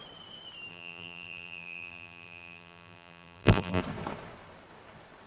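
A single aerial firework shell: a whistle rides up with it for nearly three seconds, its pitch sinking slightly, then the shell bursts with one loud bang a little before three and a half seconds in, followed by a short trail of echoes.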